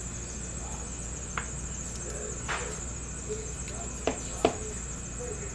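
Trading cards being handled: a few light clicks and snaps of card stock and plastic holders, the last the sharpest, over a steady faint high-pitched whine.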